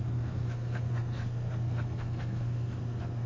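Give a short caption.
A steady low hum.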